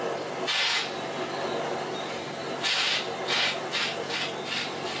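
A colonoscope's insertion tube rubbing and scraping as it is worked through a gloved hand into a colon training model. There is one stroke about half a second in, a louder one about two and a half seconds in, then a run of short quick strokes, roughly three a second, over a steady background hiss.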